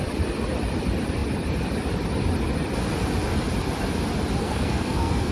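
Athirappilly waterfall in heavy flow: a steady, dense rush of falling water, heaviest in the low rumble.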